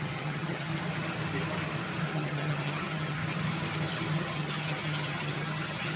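A steady low mechanical hum under a faint sizzle of pointed gourd and potatoes cooking in spice paste in an aluminium kadai, stirred with a spatula.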